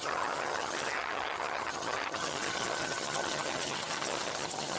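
Wind rushing over the microphone and water spray hissing off the hulls of a sailing catamaran sailing at about 25 mph. It is a steady, loud rush, peppered with small crackles of spray.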